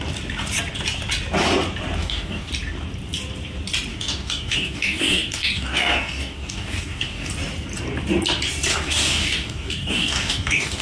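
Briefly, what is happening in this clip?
Eating by hand from steel plates: chewing and mouth smacking, with fingers scraping rice on the plates and scattered clinks of steel dishes.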